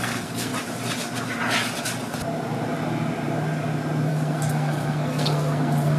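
Soft wet squishing and crackling as a marinated, butterflied rockfish is handled and pressed flat on paper towel, over a steady low hum. The hum grows stronger about two and a half seconds in and cuts off abruptly just before the end.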